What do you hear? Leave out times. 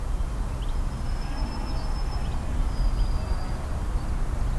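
Small birds chirping.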